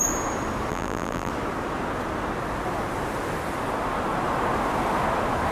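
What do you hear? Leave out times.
Steady city street traffic noise from cars passing on the adjacent road, swelling and easing gently.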